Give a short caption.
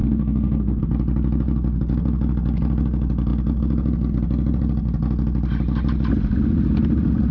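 Can-Am Renegade XMR quad's V-twin engine running under way.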